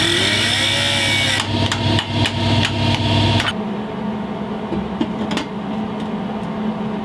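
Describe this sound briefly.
Angle grinder grinding off the tack welds that hold a misaligned V-band flange to an exhaust muffler.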